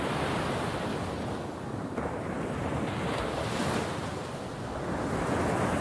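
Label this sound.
ocean waves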